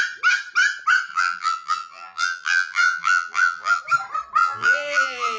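A puppy yelping over and over in short high-pitched cries, about three a second, the distress crying of a young pup. About four and a half seconds in, a lower, drawn-out whine rises and then falls.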